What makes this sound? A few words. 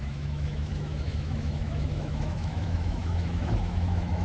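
motor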